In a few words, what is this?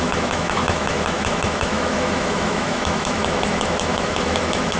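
pencil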